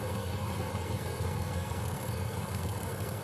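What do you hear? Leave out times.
Diesel engine of a tracked rice combine harvester running steadily while it cuts and threshes rice, a constant low drone.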